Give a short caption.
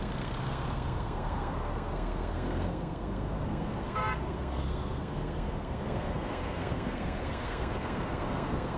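Steady rumble of road traffic and road noise heard from a moving vehicle on a city boulevard.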